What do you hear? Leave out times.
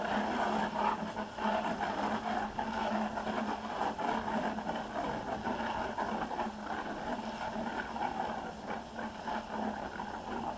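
Garden hose nozzle pouring a steady stream of water into a plastic bucket of husked black walnuts, rinsing them.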